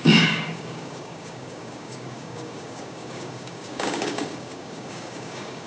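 Room tone in a quiet room during a pause, broken by two short sounds near the start and a fainter one about four seconds in.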